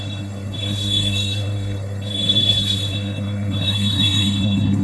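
Lamborghini Huracán's V10 idling at low speed with a steady low rumble, growing a little louder toward the end.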